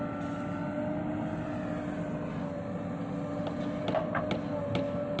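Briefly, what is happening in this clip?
A JCB 3DX backhoe loader's diesel engine runs steadily with a whining tone as the backhoe arm works.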